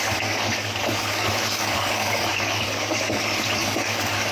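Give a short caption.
Mutton curry simmering in a metal pot with a steady bubbling hiss as a wooden spoon stirs chopped coriander and mint through it, with a few light knocks of the spoon against the pot.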